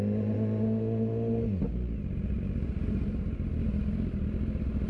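BMW S1000RR inline-four motorcycle engine held at steady revs, the pitch creeping up slightly. About two seconds in the throttle closes: the revs drop and it runs on at low revs with a rougher, uneven sound as the bike slows in traffic.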